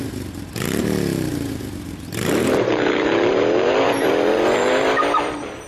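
Car engine accelerating away. The pitch climbs through one gear, then a longer second climb begins about two seconds in, and the sound fades out near the end.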